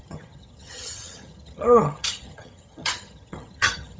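Wooden clothespins clacking as they are handled and clipped onto skin: several sharp, separate clicks, with a pained "Oh!" about two seconds in.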